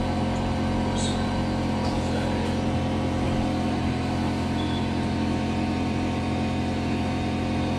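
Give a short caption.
Electric hair clippers running with a steady hum while tapering the hair around the ear.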